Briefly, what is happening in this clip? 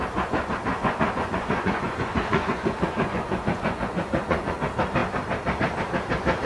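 Steam-hauled train approaching, a rapid regular beat that grows steadily louder.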